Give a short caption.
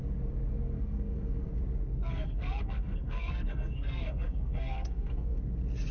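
Steady low rumble of a vehicle's engine and tyres driving slowly on a paved road.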